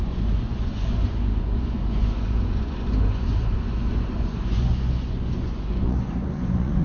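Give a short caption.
A dhow's engine runs with a steady low drone, with water washing along the wooden hull and wind on the microphone.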